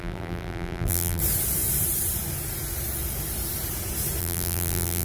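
Gravity-feed paint spray gun hissing as compressed air atomises pearl white basecoat onto a car bumper, over a steady low rumble. The hiss brightens about a second in.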